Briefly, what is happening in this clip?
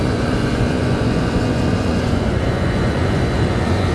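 Motorbike engine running under way, mixed with road and wind noise.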